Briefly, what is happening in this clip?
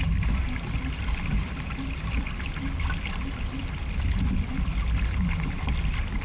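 Water splashing and sloshing along the hull of a racing canoe under way, with a steady low rumble, picked up by a camera mounted on the canoe.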